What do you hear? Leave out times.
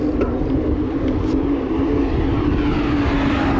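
Motorbike engine running steadily under way.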